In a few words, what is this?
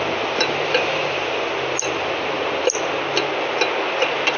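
cardinal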